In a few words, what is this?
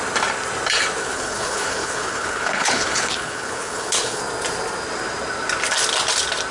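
boiling water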